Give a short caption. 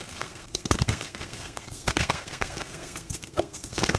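Dyed gym chalk blocks squeezed and crumbled in bare hands: dense, irregular crunching made of many small sharp cracks as the blocks break apart and the powder pours.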